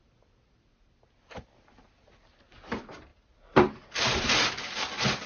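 Sneakers and their packaging being handled: a light tap about one and a half seconds in, a sharp knock about three and a half seconds in, then a stretch of loud rustling and scraping.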